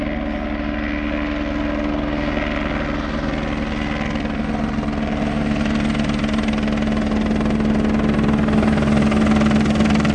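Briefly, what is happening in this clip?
Eurocopter AS350B3 Écureuil helicopter on approach, with its main rotor beat and turbine running steadily. The sound grows louder as it comes in close and settles into a low hover.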